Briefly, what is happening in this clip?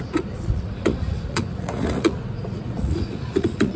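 Irregular clicks, clanks and knocks of tools and parts being handled during work at a kitchen sink, over a steady low hum.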